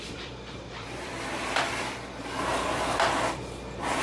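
Wet leather strap being pulled through an edge-rounding machine, its cutters shaving the edges round: a faint scraping that swells in the middle and near the end, with two sharp clicks about one and a half and three seconds in.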